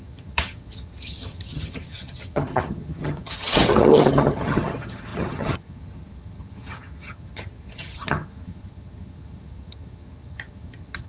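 Hands handling and flexing stiff pieces of old black leather steering-wheel cover on a sheet of Alcantara: a rustling, rubbing swell about three and a half seconds in that stops suddenly near the middle, with scattered light clicks and taps around it.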